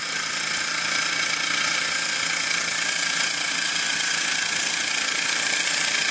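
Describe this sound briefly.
Belt sander running, with a small wooden block pressed against the moving abrasive belt.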